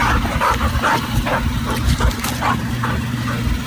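Vizsla panting in short quick breaths, mostly in the first second and a half, then quieter.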